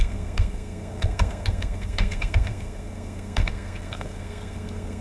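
Computer keyboard being typed on: irregular runs of quick key clicks, stopping for about two seconds near the end.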